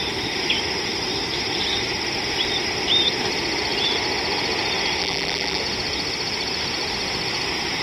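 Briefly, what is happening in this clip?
Steady outdoor bush ambience.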